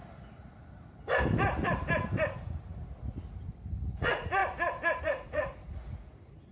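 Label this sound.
dog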